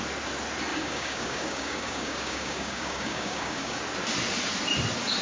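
Steady rushing background hiss. Near the end it is joined by several short, high chirps and a few low bumps.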